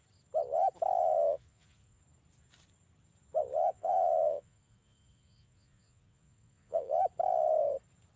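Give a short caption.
Spotted dove cooing.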